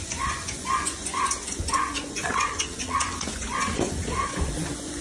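American bully puppies eating dry dog food: rhythmic chewing, about three chews a second, with sharp clicks of kibble crunching and a single sharper knock about three and a half seconds in.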